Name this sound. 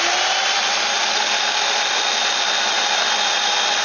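electric chainsaw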